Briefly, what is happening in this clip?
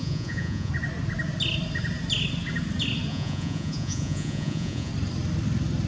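Outdoor ambience.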